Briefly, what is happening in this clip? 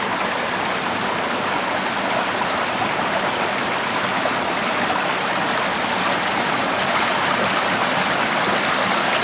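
Water of a canyon stream running, a steady, even sound with no breaks.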